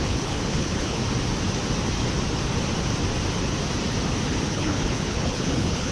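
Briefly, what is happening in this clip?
Loud, steady rush of churning floodwater pouring through a concrete dam spillway.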